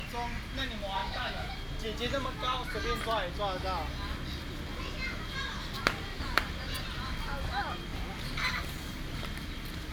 文昌休閒公園, Bade Dist., Taoyuan City - Children play with their father
in the park, Children's play area, Children play with their father, Birds, traffic sound
Taoyuan City, Taiwan, 5 July 2017